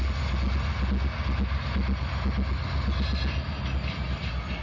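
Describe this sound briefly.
Two Norfolk Southern diesel locomotives working a yard move.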